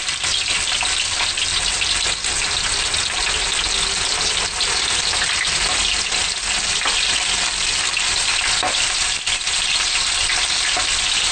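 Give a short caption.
Flour-coated chicken hearts deep-frying in hot oil: a steady sizzle with many small crackles.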